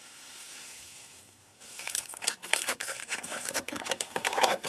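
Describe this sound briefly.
Hands pressing and kneading thick slime, a quick run of sharp pops and crackles.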